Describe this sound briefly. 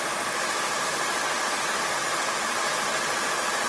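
Kubota ER470 four-row combine harvester running steadily under load, its diesel engine and machinery making a dense, even noise with a constant hum that holds the same pitch throughout.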